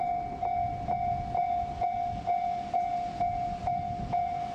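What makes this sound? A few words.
crossing bell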